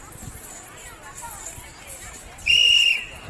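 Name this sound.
whistle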